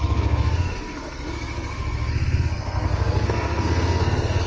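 KTM 1290 Super Adventure S's V-twin engine running at low revs under a slow ride, its rumble swelling and easing with the throttle.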